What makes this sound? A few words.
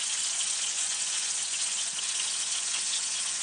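frying pan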